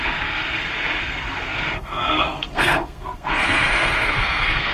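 A man blowing long, steady breaths into a small wood-chip fire in a stainless steel vegetable-steamer firebox to liven it, the air rushing through the burning chips. About two and a half seconds in there is a quick sharp breath in between two blows.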